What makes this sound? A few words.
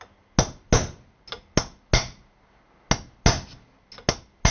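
hammer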